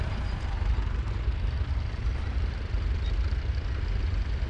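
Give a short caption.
International Harvester B275's 2.3-litre four-cylinder diesel engine running steadily while it pulls a two-furrow trailed plough.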